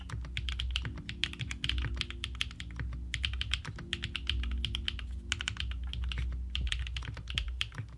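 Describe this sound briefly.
Fast, continuous touch-typing on a Geonworks Frog TKL mechanical keyboard with Zaku linear switches (lubed with 3204 and filmed), GMK keycaps and poron plate foam.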